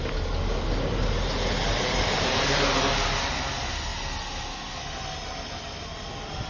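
Electric hexacopter's six motors and propellers whirring as it lifts off and climbs away, louder about two and a half seconds in, then fading as it gains height.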